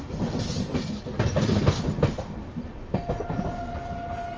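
Indian Railways sleeper coach running at speed, heard from the open doorway: the wheels click and knock over rail joints over a low rumble and rushing air. A steady high tone joins about three seconds in.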